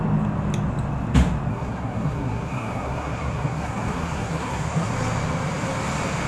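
Steady background rumble and hiss with no clear pitch, with a single sharp knock about one and a half seconds in.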